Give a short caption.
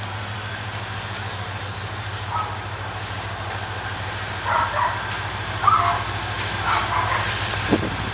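A diesel-hauled passenger train rolls through the station, over a steady low diesel engine rumble.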